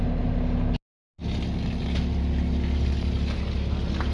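Fire engine's pump engine running with a steady low drone under the hiss of a water jet from a fire hose. A brief dropout to silence about a second in.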